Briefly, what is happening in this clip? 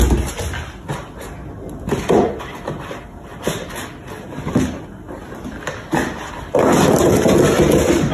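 Puppy barking in short, separate yaps, about a dozen spread out over the stretch.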